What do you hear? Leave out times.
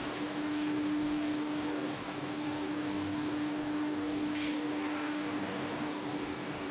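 Steady mechanical hum holding one constant pitch over a background of machine noise.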